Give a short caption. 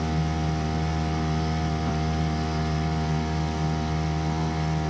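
Small Hangkai 3.6 hp outboard motor running steadily at full throttle.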